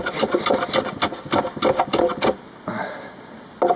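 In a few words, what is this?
wood shaving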